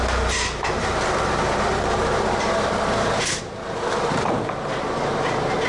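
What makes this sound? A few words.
car engine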